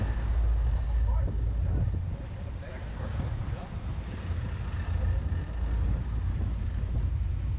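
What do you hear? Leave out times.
Low, steady rumble of the boat's engines running, mixed with wind on the microphone, with several stretches of higher hiss.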